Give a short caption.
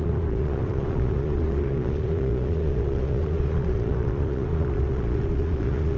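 Motorcycle engine running at a steady cruising pitch, with a constant rush of noise over it.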